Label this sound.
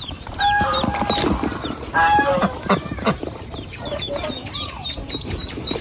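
duckling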